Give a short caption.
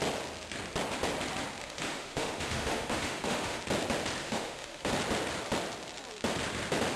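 Fireworks bursting overhead in a rapid, continuous barrage of bangs and crackles.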